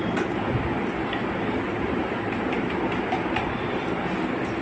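Steady rushing of a lit gas stove burner under a pan of cooking paratha, with a few light taps near the start.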